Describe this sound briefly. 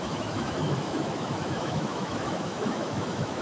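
Waterfall pouring: a steady, loud rush of falling water.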